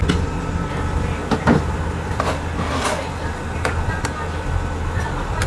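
A metal ladle knocking and clinking against a metal soup pot several times while skimming foam off pork broth, over a steady low hum.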